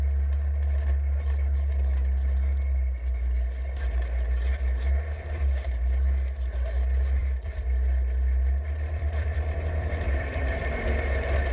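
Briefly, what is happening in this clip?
Polaris RZR Turbo side-by-side driving on a rough dirt trail: a steady engine drone under a heavy low rumble, with gravel and rattling scrapes.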